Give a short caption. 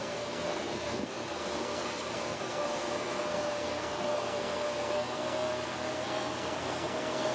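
Fishing boat's outboard engines running steadily while underway, a constant drone with a steady whine, mixed with the rush of wind and water.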